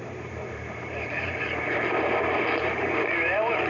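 Static and band noise from an AM radio receiver on the 11-metre band. Faint, warbling voices of distant stations come up through the noise near the end, over a steady low hum.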